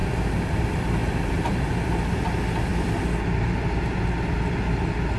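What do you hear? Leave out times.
Kobelco SK200 hydraulic excavator's diesel engine running steadily as it lifts a tandem roller on chains.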